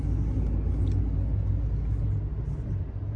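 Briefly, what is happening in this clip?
Inside the cab of a pickup truck cruising at highway speed: a steady engine drone and road rumble.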